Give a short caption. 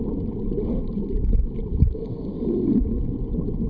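Muffled underwater sound from a camera submerged in water: a steady low rumble of water moving around the camera, with nothing sharp or pitched standing out.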